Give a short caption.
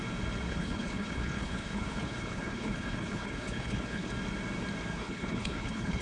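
Steady hum and hiss of a computer recording setup, with a few faint, scattered keyboard key clicks as numbers are typed into a spreadsheet.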